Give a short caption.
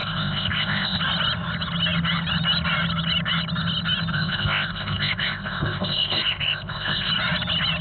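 Chickadee nestlings begging at a feeding.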